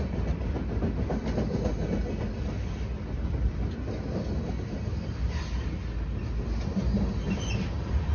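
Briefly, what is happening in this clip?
Freight train of loaded flatcars rolling past close by: a steady rumble of steel wheels on rail with clickety-clack over the rail joints.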